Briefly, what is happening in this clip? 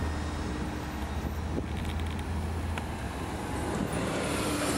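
Natural-gas (CNG) city transit buses running at the curb and in street traffic, their engines giving a low steady hum.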